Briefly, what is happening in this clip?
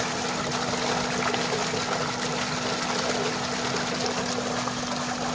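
Water gushing steadily from an irrigation pipe outlet into a concrete tank. Small splashes come from bowls being rinsed and emptied in the stream, and a steady hum runs underneath.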